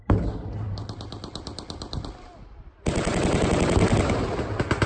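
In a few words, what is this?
machine gun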